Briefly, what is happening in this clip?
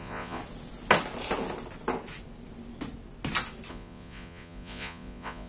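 Scattered light taps and clicks of small objects being handled and set down on paper: a small wire-mesh basket and a packaged disposable grill with a wire mesh.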